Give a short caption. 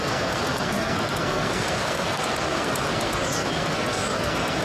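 Steady crowd hubbub of a busy exhibition hall: many voices blended into an even din, with no single voice standing out.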